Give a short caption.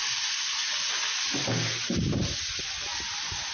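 Chopped vegetables sizzling and frying in a hot pan, a steady hiss.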